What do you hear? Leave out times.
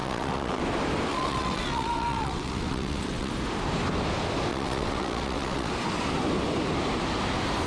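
Ocean surf breaking and washing up a sandy beach in a steady, continuous rush, with wind buffeting the microphone.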